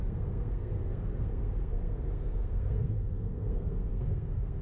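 Steady low road and tyre noise inside the cabin of a Tesla Model 3 cruising at highway speed, an electric car with no engine sound.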